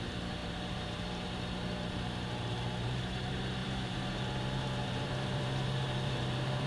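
Cabin sound of a Cessna 172M in flight: its four-cylinder Lycoming engine and propeller run in a steady drone. The engine note steps up slightly about halfway through and gets a little louder.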